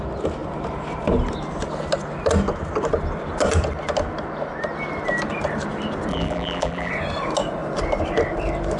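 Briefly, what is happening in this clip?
Irregular small clicks and knocks of hands fitting and starting a screw into a metal accessory bracket under a motorcycle's instrument panel, with faint bird chirps in the background.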